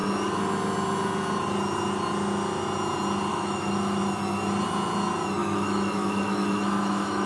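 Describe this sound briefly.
Ankarsrum 6230 stand mixer running steadily, kneading a bread dough.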